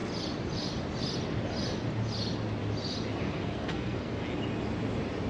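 Steady outdoor background noise with a low hum, and a short high chirp repeated about every half second, fading out after about three seconds.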